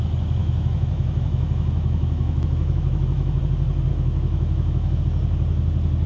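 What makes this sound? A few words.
car engine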